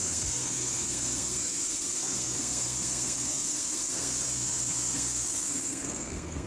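Motorcycle engine running while riding along the road, under a loud steady rush of wind noise that drops away about five and a half seconds in.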